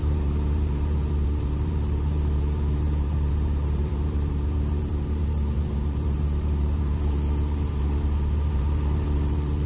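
Piper PA-28-160 Cherokee's four-cylinder Lycoming O-320 engine and propeller droning steadily in flight, heard from inside the cabin, with an even, deep, unchanging pitch.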